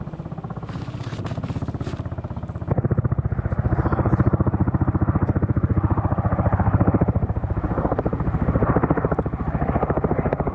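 Kamov coaxial-rotor helicopter flying overhead, its rotor blades making a fast, even chopping, with the engine noise underneath. It is loud, and grows louder about three seconds in.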